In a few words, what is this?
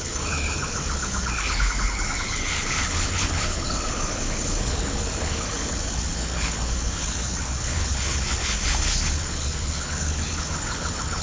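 birds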